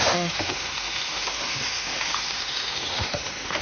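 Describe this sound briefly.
Food sizzling in a hot pan on a gas stovetop, with a fork stirring and scraping through mashed potato and butter in a pan.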